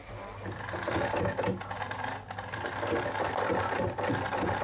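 Vintage Anker RZ sewing machine, a heavy-duty German model, started by hand at the handwheel and stitching through eight layers of denim. Its clatter builds over the first second and then runs at a steady, rapid rhythm, with one sharp click about three and a half seconds in.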